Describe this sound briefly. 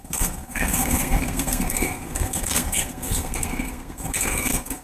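A small cat scuffling in a wicker basket as it claws and wrestles a sock, with irregular rustling and scratching of cloth and wicker.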